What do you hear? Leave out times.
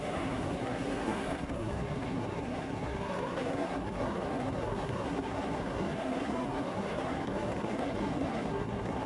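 Steam-hauled train running at speed, heard from an open coach window close behind the Deutsche Reichsbahn class 50 steam locomotive 50 3673: a loud, steady din of the locomotive working and the wheels running on the rails.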